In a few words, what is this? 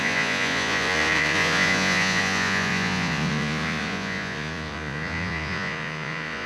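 van engine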